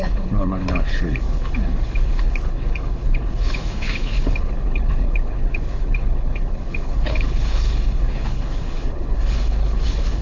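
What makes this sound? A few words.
turn signal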